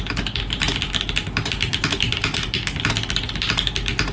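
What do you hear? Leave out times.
Fast touch-typing on a custom TGR Alice mechanical keyboard with lubed Shiro switches on an FR4 plate in a polycarbonate case, with GMK keycaps.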